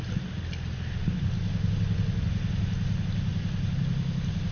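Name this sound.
boat motor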